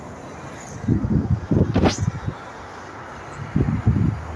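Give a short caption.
Handling noise from a phone being carried while walking through dry undergrowth: irregular muffled thumps and rubbing, with twigs and dead leaves crackling underfoot.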